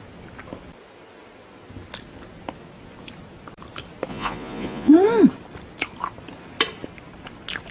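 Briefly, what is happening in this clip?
Soft clicks of a metal fork on a ceramic plate and quiet chewing of soufflé pancake.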